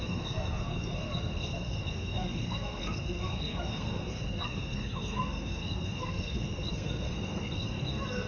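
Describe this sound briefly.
Night insects trilling steadily in an even, high-pitched chorus, with faint scattered short calls beneath it.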